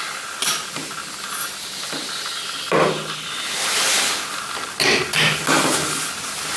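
Radiation detector probes being handled and set down on a tabletop: a sharp knock about two and a half seconds in, then a quick run of three knocks around six seconds, with smaller clicks and rustle between.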